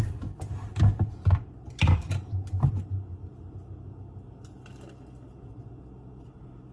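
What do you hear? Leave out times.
Countertop blender running, blending a thick green smoothie.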